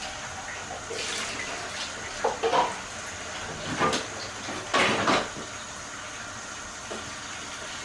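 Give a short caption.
Dishes being washed by hand in a kitchen sink.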